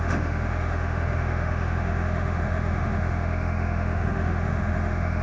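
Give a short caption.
Ford 555D loader backhoe's four-cylinder diesel engine running steadily as the machine is worked.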